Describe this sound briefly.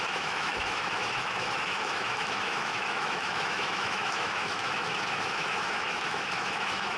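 Sustained applause from a large hall audience, dense clapping that holds steady in level without letting up.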